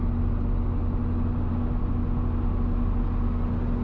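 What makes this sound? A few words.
tractor engine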